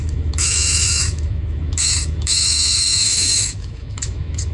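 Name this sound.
RC car motor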